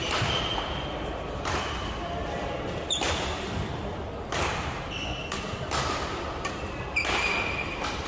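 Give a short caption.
Badminton rackets striking a shuttlecock in rallies: sharp, irregular hits, with short high squeaks of court shoes on the floor between them.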